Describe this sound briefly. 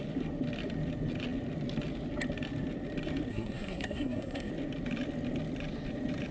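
Bicycles rolling along an asphalt path: a steady low rumble of tyres and frame, broken by a few sharp clicks.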